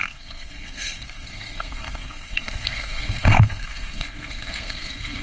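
River water sloshing and lapping as a wading man hauls a cast net up out of the water, with one louder low slosh about three and a half seconds in.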